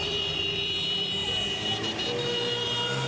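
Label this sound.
car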